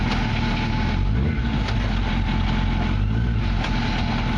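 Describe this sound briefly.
Rock-crawler buggy's engine running steadily under load as it climbs a steep rock ledge, with a few scattered sharp clicks.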